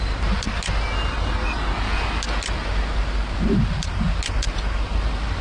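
Computer mouse clicking faintly over a low steady hum: three quick pairs of clicks and one single click.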